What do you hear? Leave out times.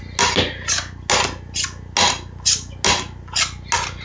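Plastic CDs clicking against one another as they are handled one by one on a hand-held stack.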